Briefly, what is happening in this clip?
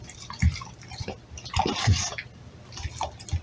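A pitbull mouthing and chewing raw Cornish hen pieces: faint, irregular mouth clicks and smacks.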